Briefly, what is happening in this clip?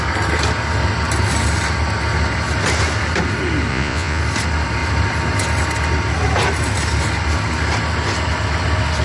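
Concrete hollow-block machine: a motor running steadily under scrapes and knocks of a steel rake spreading concrete mix over the mould.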